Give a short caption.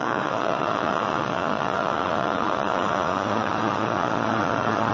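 Aura Titanium Ion hand-held hair dryer running, blowing air through a hose into an inflated soft bonnet cap.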